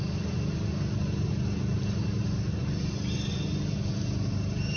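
A steady low rumble like a motor vehicle's engine running, starting after a brief silence. Faint high tones come about three and a half seconds in, and a short falling high chirp near the end.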